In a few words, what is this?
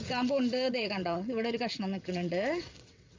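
woman speaking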